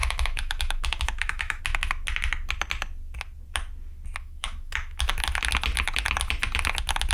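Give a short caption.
Typing on a GMK67 mechanical keyboard with stock HMX x Akko Mirror linear switches, a PC plate, tape mod, case foam and Cherry-profile PBT keycaps.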